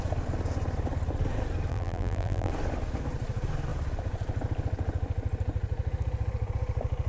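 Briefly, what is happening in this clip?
KTM Duke 390's single-cylinder engine running steadily as the bike is ridden, an even rapid pulse.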